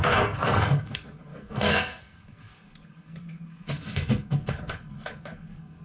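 Plastic snap-fit clips of a Xiaomi Mi Smart Youth projector's shell popping loose as a plastic guitar pick pries along the seam: two sharp, loud pops in the first two seconds, then a run of small clicks a few seconds later.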